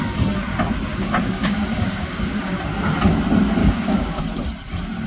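JCB backhoe loader's diesel engine running under load as the backhoe arm digs and lifts a bucket of soil, with a few short knocks scattered through the engine noise.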